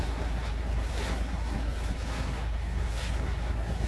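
A boat's engine hums steadily and low while the boat is under way, with water rushing past and wind buffeting the microphone.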